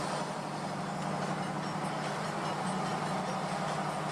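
Car driving at highway speed, heard from inside the cabin: steady engine and road noise.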